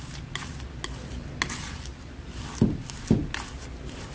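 Steel palette knife scraping and pressing through crumbly frozen acrylic paint on a hard surface: faint, scattered gritty scrapes, with two soft thumps half a second apart a little past halfway.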